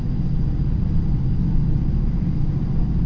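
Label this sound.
hum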